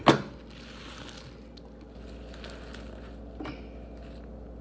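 A chef's knife strikes a wooden cutting board once with a sharp knock, followed by the rustle of chopped fresh spinach leaves being gathered up, and a lighter knock near the end.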